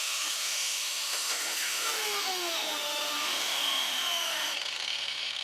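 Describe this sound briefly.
Angle grinder cutting through the steel side panel of a school bus.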